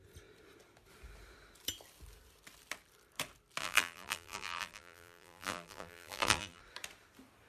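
Plastic CD jewel cases clacking against each other and a wooden CD rack as they are handled: a run of sharp, irregular clicks, loudest about four and six and a half seconds in.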